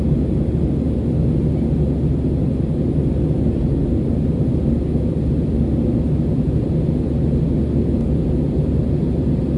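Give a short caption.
Steady low roar of an Airbus A320 cabin in flight, from engine and airflow noise.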